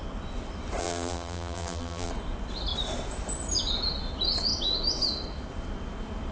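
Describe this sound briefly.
A bird's high chirps.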